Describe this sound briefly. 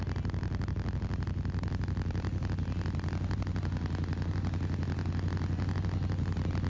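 Yamaha Ténéré 700's 689 cc parallel-twin running through an aftermarket HP Corse titanium high-mount silencer.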